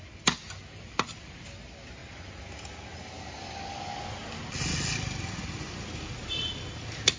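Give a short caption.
Sharp chops of a large knife into a big catla fish on a wooden log block.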